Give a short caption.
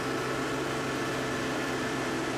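Engine and hydraulics of a scrap-yard grapple loader running steadily while it swings a crushed sheet-metal bale, a constant hum whose pitch dips and shifts slightly a few times as the load on the hydraulics changes.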